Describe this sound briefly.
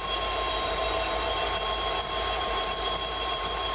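Two EMD GP60 diesel locomotives running slowly past with their wheels squealing in several steady high tones, the flange squeal of the train taking the curve of a wye.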